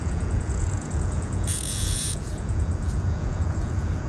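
Fishing reel's drag buzzing briefly as a hooked fish pulls line, a little under two seconds in, over a steady low rumble.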